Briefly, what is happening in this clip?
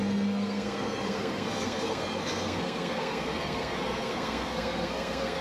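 Steady mechanical hum over constant noise, like a running machine.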